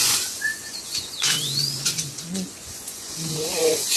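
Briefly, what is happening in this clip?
Leaves and stems rustling as someone pushes through dense undergrowth.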